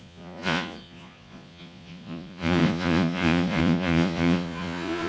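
Galvanized metal feeders and wooden boards being handled and set on a wooden pallet: a single knock about half a second in, then a run of irregular knocks and scrapes about two and a half seconds in. A steady low hum comes in near the end.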